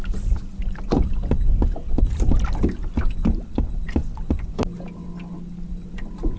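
Choppy water slapping against a fishing boat's hull in irregular knocks, over a low wind rumble and a steady low hum. A faint steady tone comes in about four and a half seconds in.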